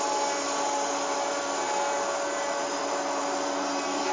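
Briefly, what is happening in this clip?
MFX9512-4A four-spindle copy-milling machine for wooden handles running.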